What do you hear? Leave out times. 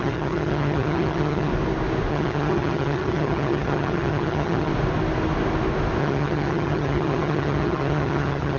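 Steady, loud drone of the ferry Stena Superfast VIII's engines and propeller wash, heard from the open deck as the ship manoeuvres slowly alongside its berth.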